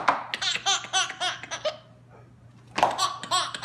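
Baby laughing in runs of short, quick bursts, pausing for about a second near the middle and then laughing again.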